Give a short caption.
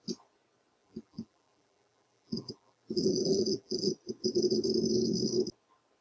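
Computer keyboard typing: a few scattered keystrokes and clicks.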